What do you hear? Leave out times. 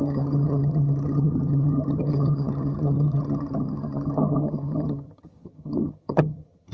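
Motorcycle engine running steadily under load while climbing a steep track.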